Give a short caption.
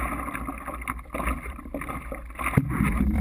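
Water sloshing and splashing against a stand-up paddleboard under paddle strokes, picked up close by a camera on the board's nose. The noise swells and falls irregularly, over a steady low rumble.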